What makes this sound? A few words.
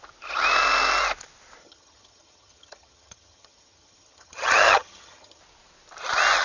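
reciprocating saw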